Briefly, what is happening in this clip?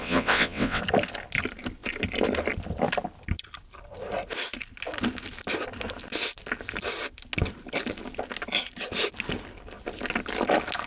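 Close-miked eating: a person chewing and biting into a grilled whole chicken leg, a continuous run of small wet clicks and chewing noises.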